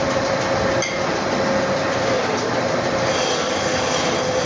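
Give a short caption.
Belt-driven wood lathe running with a hand chisel cutting into a spinning wooden spindle: a steady rasping cut over a steady whine from the spinning work and drive.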